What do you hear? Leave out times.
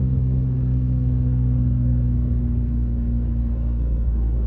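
Inside a moving all-wheel-drive car on snow tires: a steady low drone of engine and tyres on a wet, snow-dusted highway.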